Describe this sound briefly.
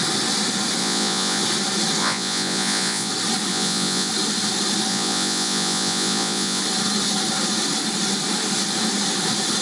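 Steam locomotive hissing steadily and loudly with escaping steam.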